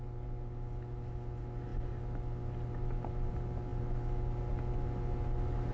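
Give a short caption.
Steady low electrical hum with a few thin steady tones above it and occasional faint clicks: workshop room tone.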